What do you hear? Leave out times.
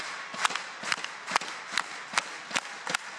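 Arena crowd clapping in unison.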